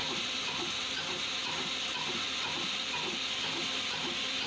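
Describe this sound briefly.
Old diesel oil engine running with a steady, regular beat while it drives a belt-driven flour mill.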